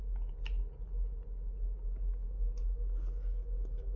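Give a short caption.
Close-up chewing and slurping of noodles in broth eaten with chopsticks.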